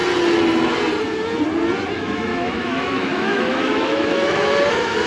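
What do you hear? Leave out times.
A field of small open-wheel dirt-track race cars running around a clay oval, several engines at high revs at once, their pitches rising and falling as the cars work through the turns and pass by.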